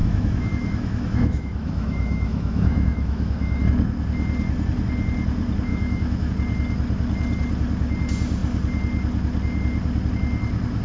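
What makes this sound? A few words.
truck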